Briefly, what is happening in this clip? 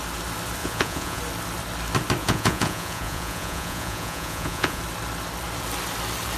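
Ground beef sizzling as it browns in an enamelled pot while it is stirred with a spatula.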